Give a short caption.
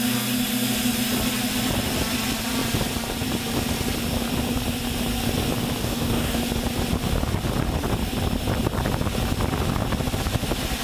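Multirotor drone's electric motors and propellers whirring steadily, heard up close from the onboard camera, with the pitch of the hum shifting now and then as the craft manoeuvres. A rush of wind runs over the microphone throughout.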